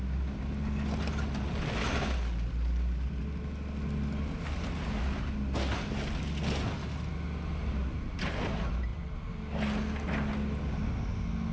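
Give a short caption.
Volvo EC210CL excavator's diesel engine running steadily while its bucket crushes a refrigerator, with a series of crunching, banging impacts of metal and plastic.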